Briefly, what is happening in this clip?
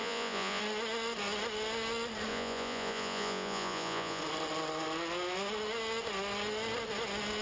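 KZ2 shifter kart's 125 cc two-stroke single-cylinder engine at racing speed, heard on board. The engine note repeatedly drops as the kart slows for corners and climbs again as it accelerates out.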